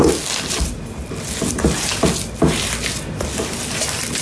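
Hands kneading and squashing raw spiced lamb mince in a stainless steel bowl: irregular wet squelches, roughly one or two a second.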